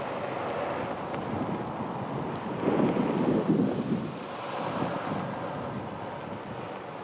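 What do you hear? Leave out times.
Onewheel Pint electric board rolling over pavement: a steady rumble of its single tyre on the road, with wind buffeting the microphone.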